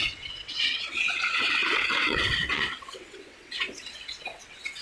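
A thin plastic bag rustling and crinkling as it is handled, irregular for about three seconds, then quieter.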